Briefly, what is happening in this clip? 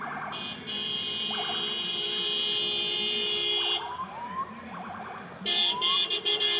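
Siren and horn signals from the marathon's lead escort vehicles as they pass: three long, steady, high-pitched tones.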